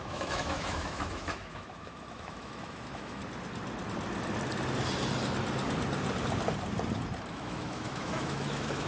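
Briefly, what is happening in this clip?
City street traffic.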